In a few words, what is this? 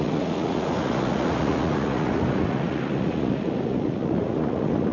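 jet engine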